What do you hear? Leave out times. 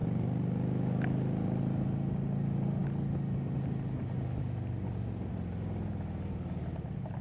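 Harley-Davidson V-twin motorcycle engine running under way.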